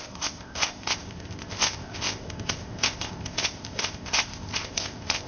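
Moyu Weilong 3x3 speed cube being turned by hand to scramble it: a quick, irregular run of sharp plastic clicks as its layers snap round, about three a second.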